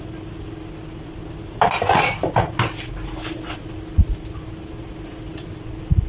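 Kitchen utensils clattering and clinking against dishes about one and a half seconds in, then two soft, dull knocks while a spatula spreads brownie batter in a metal loaf pan.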